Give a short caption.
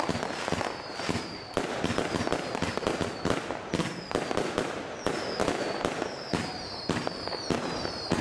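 Funke Cloud Connected firework battery, a large compound cake with nearly 3 kg of net explosive mass, firing a rapid, unbroken barrage of launches and bursting shells with crackling. Short high falling whistles recur through roughly the first two-thirds.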